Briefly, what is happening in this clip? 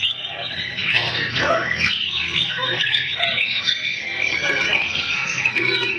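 Many caged songbirds singing at once, a dense, unbroken tangle of overlapping whistles and chattering calls, with people's voices underneath.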